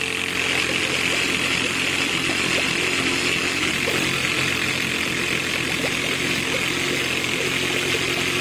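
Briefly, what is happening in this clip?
Homemade syringe air compressor running: a small electric motor turning a crank that drives the syringe piston, giving a steady, continuous mechanical whir.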